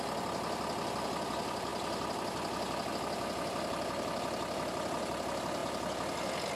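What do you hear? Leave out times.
MB-trac 1000 tractor's diesel engine running steadily, heard from inside the cab on the road.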